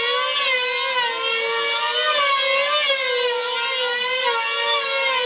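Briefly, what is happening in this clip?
Two F2D combat models' small 2.5 cc glow engines running flat out together, their pitch wavering up and down in slow waves as the planes circle and swoop on their control lines.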